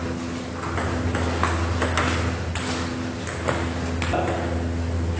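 Table tennis rally: the ball clicks sharply off rackets and the table in quick, uneven succession, over a steady low hum in the hall.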